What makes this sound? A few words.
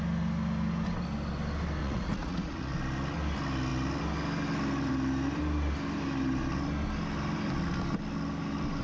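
tractor engine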